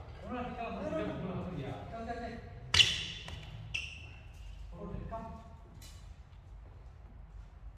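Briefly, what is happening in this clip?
Badminton rally.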